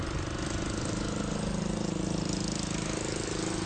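Moped engine running steadily while the moped is ridden over gravel, its pitch lifting slightly around the middle.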